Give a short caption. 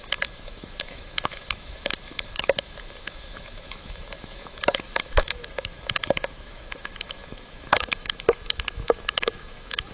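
Raindrops pattering on something close to the microphone.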